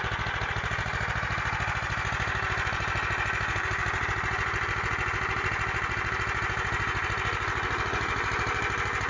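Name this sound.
go-kart engine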